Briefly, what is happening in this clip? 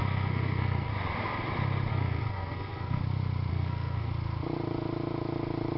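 Yamaha YZF-R15's single-cylinder four-stroke engine breathing through a Two Brothers Racing aftermarket exhaust, under way.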